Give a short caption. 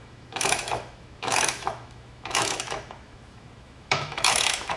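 Socket ratchet clicking as it tightens a motorcycle swing arm spool bolt.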